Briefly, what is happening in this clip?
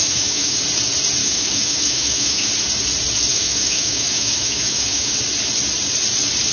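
A steady, even hiss with no distinct calls, starting and stopping abruptly.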